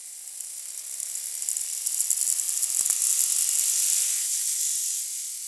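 Knock-sensor audio from a stock 4.8 L LS V8 making a full-throttle dyno pull on too much ignition timing. A hissing buzz with engine tones climbing in pitch as the revs rise, a burst of sharp clicks in the middle that are detonation knock, with the engine on the verge of blowing up, then fading near the end as the pull ends.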